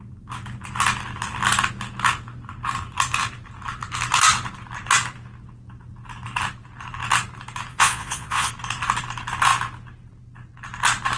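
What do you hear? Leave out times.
Plastic 3x3 Rubik's cube clicking and rattling as its layers are twisted quickly by hand. The turning comes in three spells of rapid clicks with short pauses between them.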